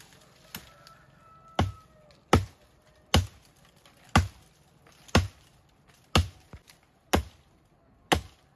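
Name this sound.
chopping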